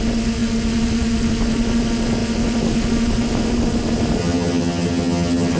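Quadcopter drone hovering: its electric motors and propellers make a steady whine of unchanging pitch over a constant rush of air noise.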